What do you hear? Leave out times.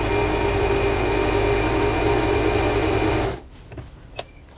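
Usha Janome Fashion Maker electric sewing machine running as it sews a decorative embroidery stitch. It goes in three runs with short stops between them.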